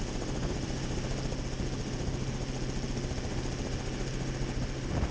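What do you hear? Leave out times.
A small single-seat helicopter running on its skids with the main rotor turning: a loud, steady engine and rotor drone.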